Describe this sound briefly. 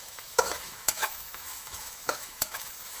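Diced onions sizzling in hot oil in a wok, with a steady hiss. A plastic spatula stirs them, scraping and clicking against the pan again and again.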